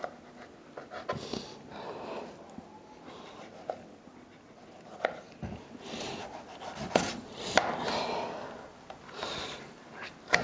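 Kitchen knife slicing tomatoes on a plastic cutting board: scattered knocks of the blade on the board, with heavy, panting breaths in between, heaviest in the second half.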